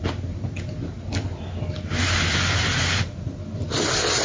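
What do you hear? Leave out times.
Close-up wet chewing and mouth clicks of someone eating kimchi ramen and bok choy.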